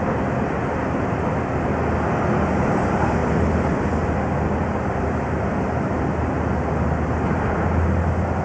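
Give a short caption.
Steady outdoor background noise: an even low rumble with a soft hiss over it, unbroken throughout.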